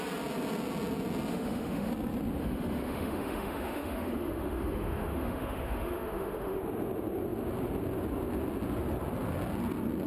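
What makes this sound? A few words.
jet engine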